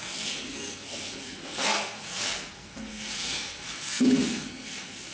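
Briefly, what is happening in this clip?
Handheld eraser wiping marker off a whiteboard in repeated swishing strokes.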